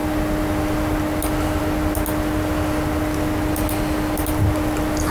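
Computer mouse clicking about seven times, mostly in quick pairs, over a steady low electrical hum.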